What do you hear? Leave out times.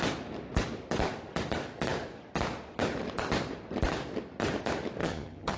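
Weco Time Machine firework cake firing.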